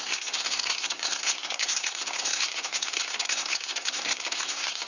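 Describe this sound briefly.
Monotype composition caster running, casting type from a punched paper ribbon: a fast, steady clatter of many small metallic clicks.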